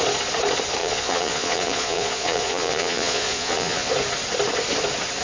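Märklin 16051 live-steam stationary model engine running, with a steady steam hiss and a soft rhythmic beat from the cylinders.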